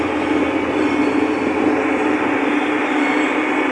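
Tractor engine running steadily under way, heard from inside the closed cab as a constant drone with a strong low hum.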